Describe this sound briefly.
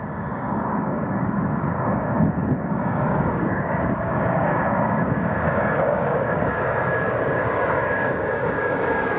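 Airbus A330-243's two Rolls-Royce Trent 700 turbofans on climb-out after takeoff, a steady loud jet roar passing overhead, with a slow sweep in its tone as the aircraft goes over and away.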